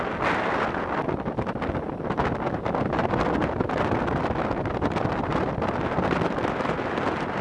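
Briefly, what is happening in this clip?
Strong wind buffeting the microphone.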